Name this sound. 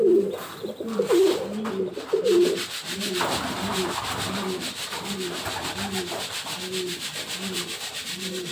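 pigeon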